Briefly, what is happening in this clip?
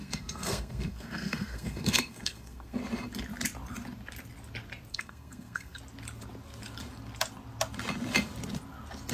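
Cooked crustacean shells being cracked and pulled apart by hand, close to the microphone, with chewing and small clicks of shell against a plate.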